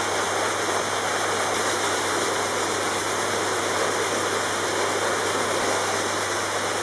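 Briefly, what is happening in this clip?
Vacuum cleaner running steadily, its brush nozzle on the hose working over a quilted bedspread: a constant rushing hiss with a low hum underneath.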